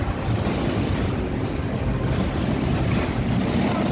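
Steady low rumble of wind buffeting a handheld phone microphone, over a hiss of city street ambience.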